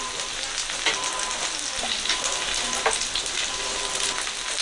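Oil sizzling and crackling as jeon (pan-fried battered patties) fry on a griddle, a steady hiss with many small pops. Two sharper clicks come about one second and three seconds in.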